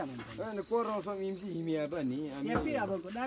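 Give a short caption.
Steady insect chorus, a high even buzz.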